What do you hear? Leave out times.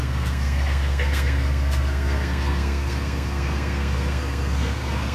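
A steady low mechanical hum, as of an engine or machine running.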